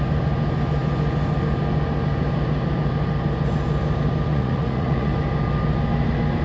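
FS D445 diesel locomotive idling at the head of a standing train, its engine running steadily at a constant pitch.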